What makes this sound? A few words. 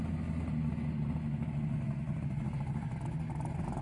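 car engine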